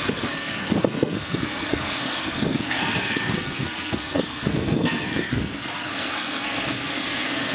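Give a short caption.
NZR WAB-class steam locomotive running, a steady loud rushing noise with frequent irregular knocks.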